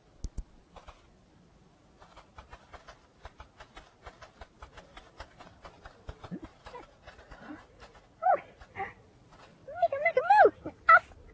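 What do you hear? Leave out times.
Rapid light clicking and rattling of a children's-show toy cart, the Ogpog, as it is handled and pushed.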